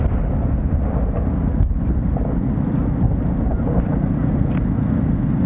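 Steady low rumble of wind buffeting the microphone, with a few faint pops from fireworks bursting.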